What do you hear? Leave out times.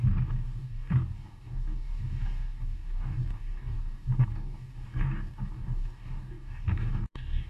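Wind buffeting the microphone in irregular gusts, with choppy waves slapping and knocking against the hull of a small boat.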